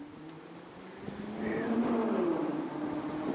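A car engine running, growing louder over the first two seconds, its pitch rising and then falling, loudest about two seconds in.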